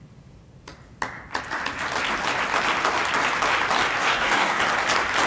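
Audience applauding: a few scattered claps about half a second in, swelling into steady applause from a roomful of people.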